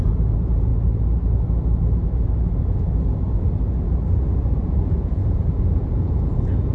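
Steady low rumble of a 2015 Range Rover Evoque being driven, heard from inside the cabin.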